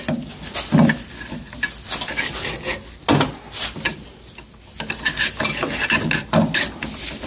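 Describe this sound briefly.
Steel pipe wrench clinking and knocking against the outboard gearcase's driveshaft and housing as it is fitted, taken off and set back on: irregular metallic clanks.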